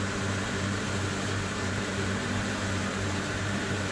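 Compressor-fed gas blow lamp on a brazing hearth burning at high flame: a loud, steady roar, with the air compressor's hum underneath.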